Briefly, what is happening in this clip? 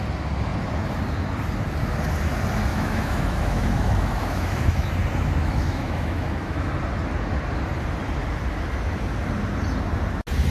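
Road traffic: motor vehicles passing on a street, a steady rumble of engines and tyres.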